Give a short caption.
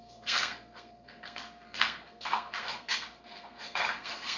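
A ball clattering and rolling in a curved plastic track toy as a cat bats at it.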